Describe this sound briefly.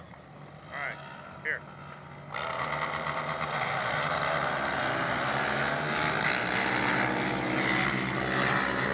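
Quad (ATV) engines at full throttle in a sand drag race.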